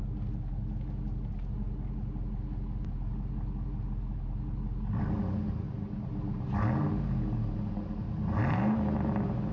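GMC Sierra's 5.3-litre V8 idling through a freshly installed Carven TR muffler with 3-inch piping and a turn-down tip, then revved in quick throttle blips in the second half, the pitch rising and falling with each one, most clearly twice.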